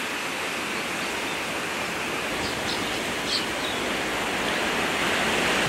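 Wind rushing through tall grass, a steady noise that grows slightly louder toward the end. A few faint, short, high chirps of small birds come about two and a half seconds in.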